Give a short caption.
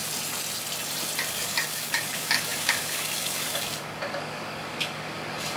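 Kitchen sounds.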